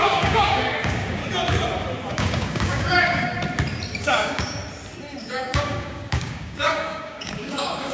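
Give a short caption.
Basketball bouncing on a hardwood gym floor during a pickup game, with sharp knocks of the ball scattered through, under players' indistinct voices calling out across the court.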